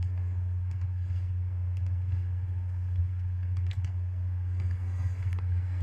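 Scattered clicks of computer keys and a mouse as a list is copied and pasted into a web form, over a steady low electrical hum.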